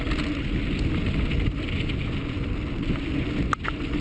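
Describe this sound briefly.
Mountain bike rolling fast over a sandy dirt singletrack.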